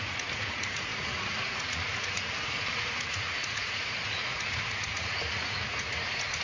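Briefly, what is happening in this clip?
H0-scale model train, an electric locomotive hauling night-train coaches, running past on the layout track.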